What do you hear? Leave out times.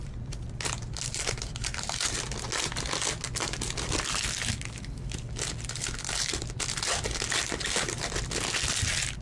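Foil 2018 Panini Select football card packs crinkling as they are handled and the cardboard hobby box is torn open, with scattered sharp clicks and rustles.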